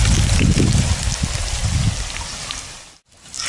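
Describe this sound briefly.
Potatoes and onion sizzling as they fry in a hot steel sadj over a campfire: a dense, steady hiss.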